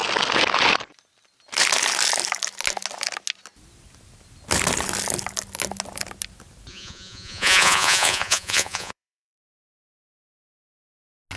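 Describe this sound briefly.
Car tyre rolling over and crushing food on asphalt: crackling and crunching in several separate stretches, with sharp cracks and short silent breaks between them. Puffed-rice balls crunch under the tread, and raw eggs in a plastic egg tray crack and burst.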